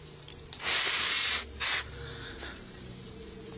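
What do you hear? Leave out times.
Breathy hissing puffs close to the microphone, two long and two short, like a person's breathing.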